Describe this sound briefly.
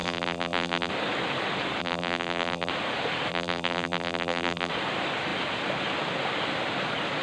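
Steady rush of water flowing along a small drainage ditch.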